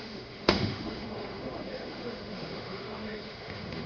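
Inline hockey play in a large echoing rink: a single sharp crack of a stick-and-puck impact about two-thirds of a second in, over a steady murmur of players' voices.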